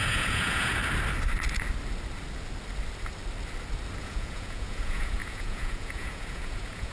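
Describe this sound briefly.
Snowboard sliding through powder snow, the base hissing in swells as the rider turns, over the low rumble of wind on the helmet camera's microphone.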